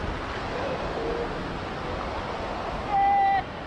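Surf washing and wind in shallow breaking waves, a steady rushing noise. About two and a half seconds in, a loud held note at one pitch cuts in for about half a second and stops sharply.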